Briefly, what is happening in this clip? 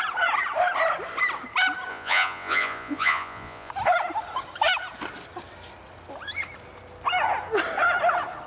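Excited dogs yipping and barking in quick, high-pitched runs, the sound of an excited chase.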